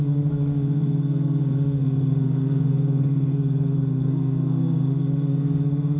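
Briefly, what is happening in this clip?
Multirotor drone's electric motors and propellers, heard from a camera on the craft itself: a loud steady buzz whose pitch wanders up and down a little as the throttle changes.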